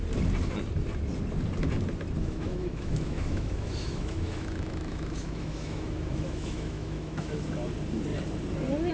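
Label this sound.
bus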